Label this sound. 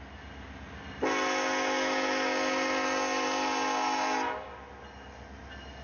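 freight train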